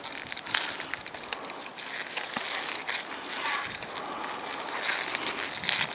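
Irregular close rustling and crackling with scattered sharp clicks, like something being handled or pushed through against the microphone.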